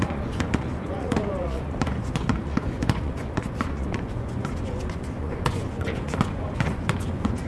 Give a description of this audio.
park opposite of the pacific design centre, north san vicente boulevard, west hollywood, early afternoon; children playing basketball; distant trafic;